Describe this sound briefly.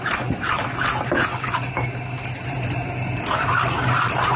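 A spoon stirring a thin flour-and-cornflour batter in a glass bowl, with irregular clicks and scrapes against the glass and a few short squeaks. A steady low hum runs underneath.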